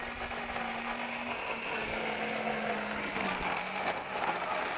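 Handheld immersion blender running steadily while blending pancake batter in a steel bowl, with the churning of the batter over the motor hum. The motor's pitch dips slightly about three and a half seconds in and rises again near the end.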